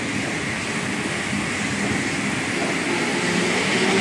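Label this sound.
metro train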